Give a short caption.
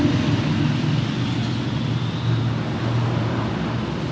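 Steady background rumble: a low hum under a continuous rushing hiss, with no pauses.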